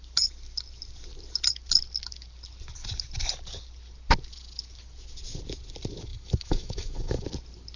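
A small pet gnawing and scrabbling at a wooden treat box: irregular crunches, scratches and small clicks, with one sharper knock about four seconds in.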